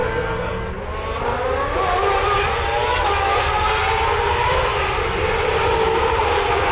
Jacksons Ln, Scarborough, UK - olivers mount road racing ... 2021 ...
bob smith spring cup ... F2 sidecars practice ... dpa 4060s to MixPre3 ...
May 2021